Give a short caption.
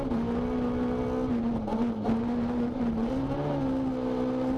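Rallycross car's engine heard from inside the cabin, running at high revs with the pitch wavering up and down as the driver works the throttle.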